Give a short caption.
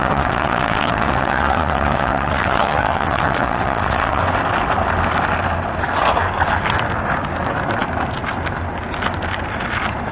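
Oxelo Town 9 EF V2 kick scooter rolling over pavement and asphalt: a steady rolling rumble with wind, and scattered bumps and knocks from the deck.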